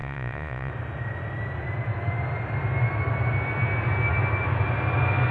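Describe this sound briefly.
Tupolev Tu-204's two turbofan engines spooling up to take-off thrust.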